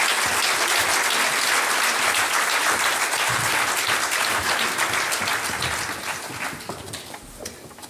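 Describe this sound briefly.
Audience applauding in a hall, in two rounds.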